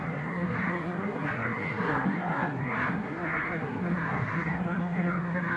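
A crowd of crows cawing over and over, two or three harsh calls a second, over a low steady hum.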